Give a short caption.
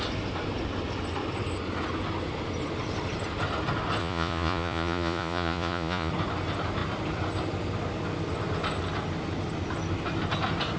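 Komatsu PC300 hydraulic excavator travelling on its steel crawler tracks.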